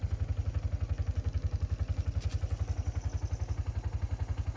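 The engine of the small vehicle carrying the camera, running at idle as a steady, low, even pulsing beat of about eight beats a second.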